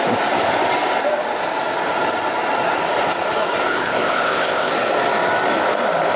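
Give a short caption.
Sound module of a radio-controlled Scania model truck playing a V8 truck engine sound, running steadily as the model drives, over the chatter of people in the hall.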